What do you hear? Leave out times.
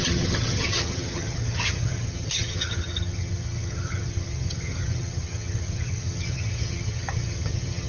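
Steel axle shaft and universal joint being handled and fitted by hand: scattered small metal clicks and knocks.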